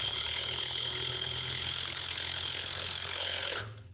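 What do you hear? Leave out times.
Cordless drill-driver driving screws into plywood.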